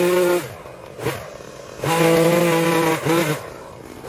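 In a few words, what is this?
two-stroke engine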